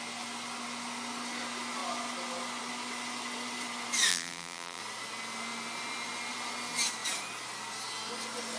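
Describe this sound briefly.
Electric juicer motor running steadily with a hum and hiss, its pitch dipping briefly a few times as produce is pushed down the chute. Several sharp knocks come in between.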